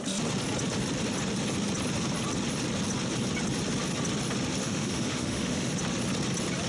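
Several vintage single-cylinder stationary farm engines running together, a steady, loud mechanical chugging.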